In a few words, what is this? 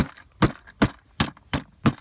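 knocks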